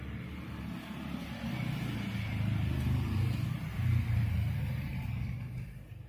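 A motor vehicle's engine running, swelling louder for a few seconds and then fading away.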